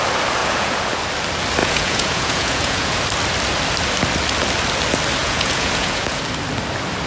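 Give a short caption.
A forest creek running.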